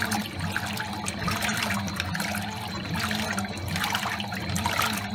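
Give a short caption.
Fisher & Paykel Pride top-loading washing machine in its wash cycle: water sloshing steadily around the clothes in the tub. Under it runs a machine hum whose pitch wavers back and forth.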